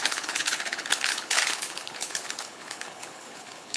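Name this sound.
plastic bag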